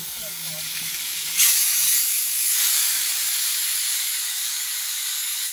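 Steam locomotive venting steam at its front end: a steady hiss that jumps louder about one and a half seconds in and cuts off sharply near the end.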